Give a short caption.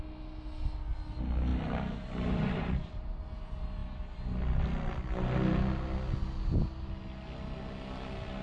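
Mikado Logo 700 electric RC helicopter in flight.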